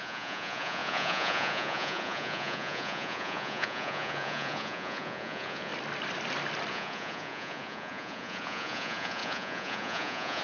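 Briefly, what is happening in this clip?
Harbour water lapping and sloshing, with wind on the microphone, rising and falling slowly.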